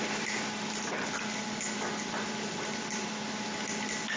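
Pop Rocks candy crackling in water in a small test tube: faint, scattered tiny pops at irregular intervals, roughly one or two a second, as the candy releases its carbon dioxide, over a faint steady hum.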